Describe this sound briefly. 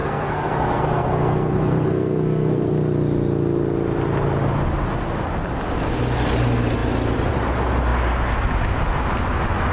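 Steady loud jet-engine noise from a FedEx Boeing 767 freighter rolling out after touchdown and taxiing.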